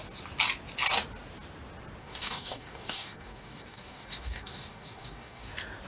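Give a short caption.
Crumpled packing paper being torn by hand.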